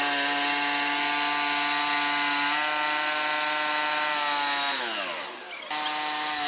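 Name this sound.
band sawmill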